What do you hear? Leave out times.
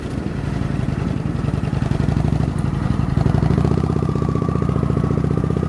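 Kawasaki Vulcan 900's V-twin engine running under way as the motorcycle rides. The pitch climbs as it accelerates.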